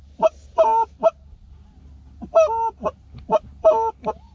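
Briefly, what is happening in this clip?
Canada goose calls blown in quick bursts of short honks and clucks, some notes cracking between a low and a high pitch.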